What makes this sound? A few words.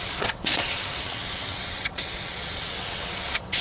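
sanding, spray can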